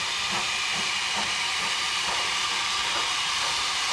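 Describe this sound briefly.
Maunsell U class two-cylinder steam locomotive 31806 approaching.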